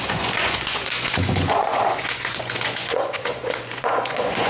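Clicks and light knocks of a plastic food container and glass spice grinders being handled on a kitchen worktop, over a low steady hum that comes in about one and a half seconds in.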